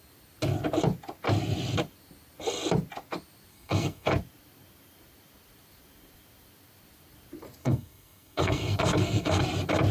printer turning on
hp, paper, print, printer